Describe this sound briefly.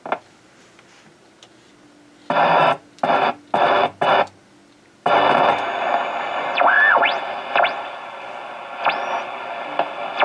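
RCA R35 tube radio sounding through its speaker: short bursts of static.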